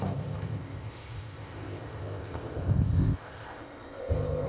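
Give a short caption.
Pak Mor rear-loader garbage truck running its packer cycle: the engine holds a steady raised hum while the hydraulic blade sweeps the hopper.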